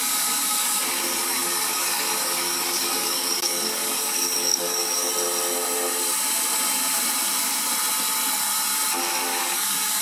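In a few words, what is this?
CNC spindle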